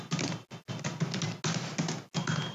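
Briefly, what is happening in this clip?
Typing on a computer keyboard: a few keystrokes.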